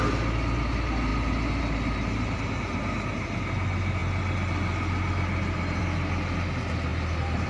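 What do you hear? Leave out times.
Diesel engine of a container tractor unit running steadily while it manoeuvres and couples to a semi-trailer, its low hum shifting several times as the load changes.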